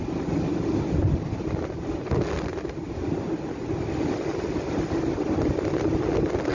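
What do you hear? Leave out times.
Strong wind buffeting the microphone over the rush of heavy seas around a bulk carrier underway.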